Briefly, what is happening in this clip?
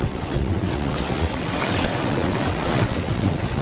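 Strong wind buffeting the microphone aboard a sailing yacht under way, with waves rushing along the hull in rough seas.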